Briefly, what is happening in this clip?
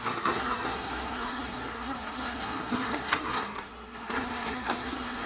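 Caterpillar 312 hydraulic excavator's diesel engine running steadily under load as the bucket digs through rocky soil.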